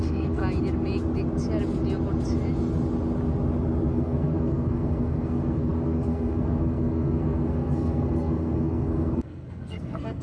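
Airliner cabin noise in flight: a loud, steady drone of engines and rushing air with a constant low hum. It cuts off suddenly just before the end.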